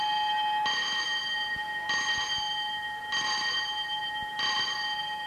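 Electric school bell ringing steadily, a bell-like tone whose upper overtones come and go about every second and a quarter.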